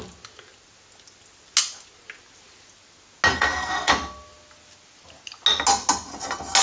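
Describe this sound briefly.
Metal tongs clinking lightly against a frying pan.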